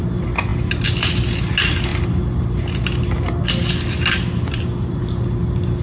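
Scattered small clicks and rustles of a plastic candy-kit tray and tiny candy pieces being handled on a stone countertop, over a steady low hum.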